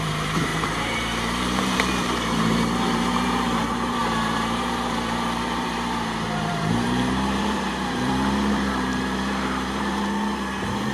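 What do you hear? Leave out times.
Lada Niva's engine running under load as it crawls through deep mud and water, the engine note rising and falling with the throttle.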